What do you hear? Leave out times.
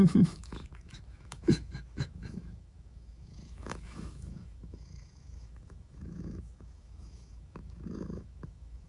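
Tabby cat licking and rubbing against a man's hair right at the microphone: soft brushing and rustling of fur on hair.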